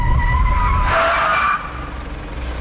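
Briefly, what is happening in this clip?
A car braking hard.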